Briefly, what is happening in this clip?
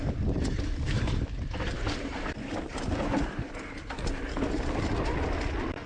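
Mountain bike riding fast down a dirt trail: a steady rush of wind over the microphone and tyre noise on dirt, with frequent rattles and knocks from the bike over rough ground.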